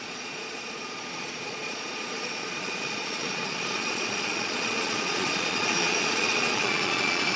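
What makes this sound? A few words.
passenger train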